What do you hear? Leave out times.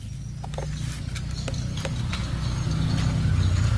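A steady low rumble, with scattered light clicks of plastic toy train cars being handled and coupled together.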